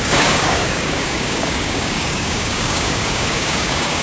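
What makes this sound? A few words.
noise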